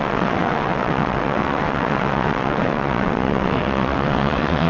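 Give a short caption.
Heavy rain falling steadily, a dense even hiss.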